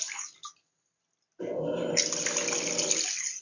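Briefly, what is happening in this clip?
Electrolux LTE06 top-loading washing machine agitating laundry during the wash stage.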